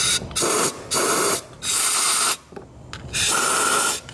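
Aerosol spray can fired in five short bursts of hiss, the later bursts longer than the first.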